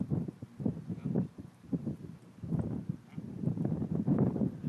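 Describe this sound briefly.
A dog panting hard in quick, irregular bursts, with low grunts mixed in.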